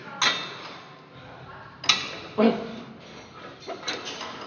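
Gym equipment clanking: several sharp metal knocks spaced irregularly, the loudest two about half a second apart near the middle, over background voices and room noise.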